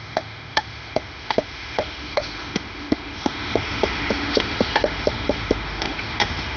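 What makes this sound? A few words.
chopping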